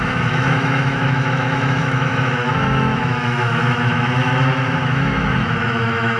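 FPV drone's electric motors and propellers whining steadily, the pitch dipping and rising as the throttle changes.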